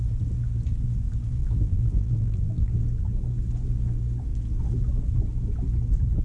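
Steady low rumble of wind buffeting the camera microphone on an open boat deck, with faint scattered ticks above it.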